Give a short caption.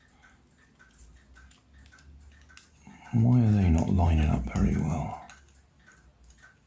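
Small scattered clicks and crackles of 3D-printed plastic gears and wheels being turned and pushed together by hand.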